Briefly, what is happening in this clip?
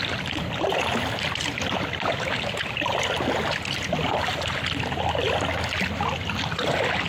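Kayak paddle strokes in calm river water: repeated light splashes as the blades dip in, with water trickling and dripping off them.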